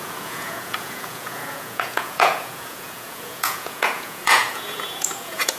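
Plastic back cover of a Tukzer 4G pocket Wi-Fi hotspot being pried off by hand. Its snap clips let go in a series of about eight sharp clicks over three and a half seconds, the loudest about two and four seconds in.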